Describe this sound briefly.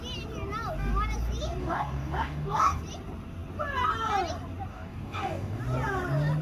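Children shouting and squealing while playing on an inflatable water slide.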